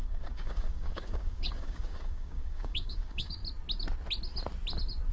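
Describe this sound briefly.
Baby chick peeping.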